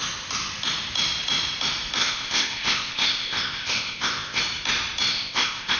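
A rapid, even run of sharp metallic taps with a bright ring, about three to four a second, stopping shortly before the end.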